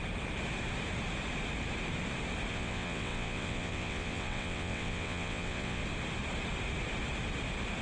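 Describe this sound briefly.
Steady rushing of a river waterfall and the churning whitewater at its foot.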